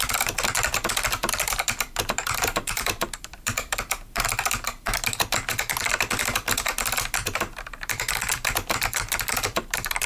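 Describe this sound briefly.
Continuous touch-typing on a Dell AT101 keyboard with Alps SKCM Black switches that have been click-modded, with the retaining tabs of the tactile leaves removed so each keystroke gives a sharp click. It is a dense stream of rapid clicky keystrokes, broken by a few brief pauses.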